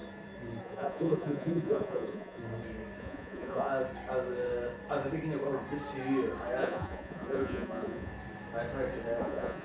:jaramanah: :nashwang about unhcr and general support for iraqi refugees: - twentyfive